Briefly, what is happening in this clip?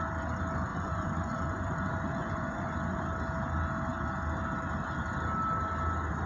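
Truck's diesel engine idling steadily, heard from inside the cab, while a container freight train runs past at a level crossing.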